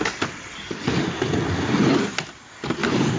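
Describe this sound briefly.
Skateboard wheels rolling on a mini ramp in several passes, with sharp clacks of the board and trucks hitting the ramp and coping.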